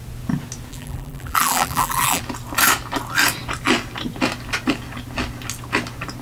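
A loud crunchy bite into Hot Cheetos, close to the microphone, about a second in, followed by crunchy chewing that fades over the next few seconds.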